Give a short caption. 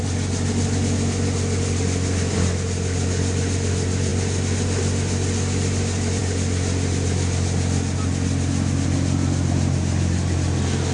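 Malwa bucket-model thresher running steadily while threshing black gram: a constant low mechanical hum with no change in speed.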